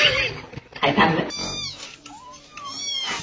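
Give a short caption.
A cat meowing: several drawn-out calls that rise and fall in pitch.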